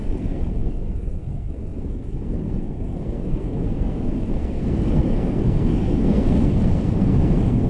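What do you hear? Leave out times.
Wind rushing over a handheld action camera's microphone in paraglider flight: a loud, steady low rumble that swells and eases.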